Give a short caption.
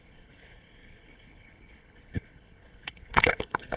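Seawater moving around a GoPro camera. At the surface there is a faint steady wash of water.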